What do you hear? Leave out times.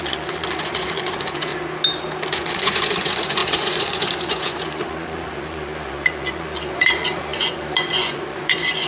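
Long metal spoon stirring iced drinks in glass tumblers, the spoon and ice clinking against the glass.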